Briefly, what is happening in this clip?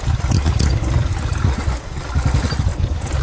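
Motorcycle engine running at low revs as the bike rides downhill over a rocky dirt trail, under a heavy low rumble of wind on the microphone. Occasional knocks come from the bike jolting over the rough ground.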